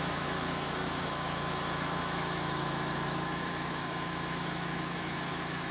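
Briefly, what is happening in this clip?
Homemade bandsaw sawmill running through a butternut log: its air-cooled engine holds a steady note under load while the band blade whines and rasps through the wood.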